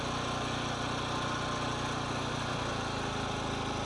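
Portable generator engine running steadily, powering the pipe-welding equipment. Its note shifts slightly about two and a half seconds in.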